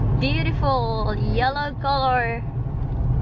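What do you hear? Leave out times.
Steady low rumble of road and engine noise inside a moving car's cabin, with people talking over it in bursts.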